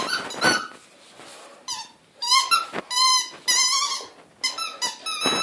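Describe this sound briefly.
Squeaky rubber ball squeaking over and over as a Jack Russell terrier chews and bites it, in quick runs of wavering squeaks with short pauses between.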